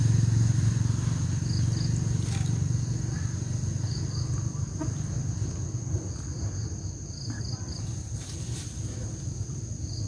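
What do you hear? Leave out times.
Outdoor ambience.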